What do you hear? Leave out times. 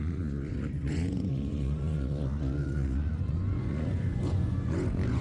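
Motocross dirt bike engines revving hard on the track, their pitch rising and falling again and again through the whole stretch.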